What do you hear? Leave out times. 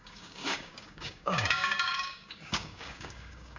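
Scattered metallic clinks and knocks of parts being handled on a truck's underside.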